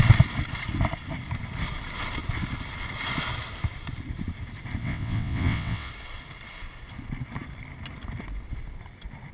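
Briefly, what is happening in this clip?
Wind rumbling on the microphone of a camera worn by a downhill skier, over the hiss and scrape of skis turning on packed snow.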